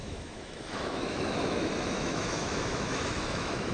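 Small surf breaking and washing up a sandy beach, swelling louder about a second in, with wind rumbling on the microphone.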